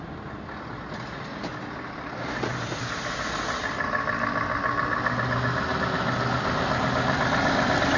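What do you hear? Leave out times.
Scania R520 truck's V8 diesel engine running as the tractor unit pulls a tipper trailer slowly past, growing louder as it approaches and fading as it drives away.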